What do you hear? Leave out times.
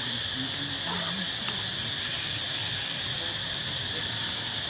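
Steady insect chorus in forest, an unbroken high-pitched drone, with a few faint low sounds and light ticks beneath it.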